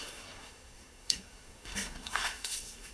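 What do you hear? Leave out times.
Soft clicks and light scrapes of cardboard game tiles and small scoring cubes being picked up, slid and set down on board-game player boards, a handful of separate handling sounds.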